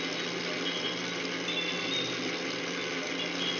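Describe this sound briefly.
Toy washing machine switched on with a couple of button clicks.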